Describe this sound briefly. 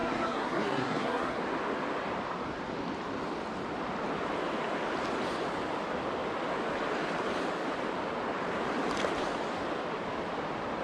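Shallow river rushing over a rocky bed: a steady wash of running water, with a few brief clicks scattered through.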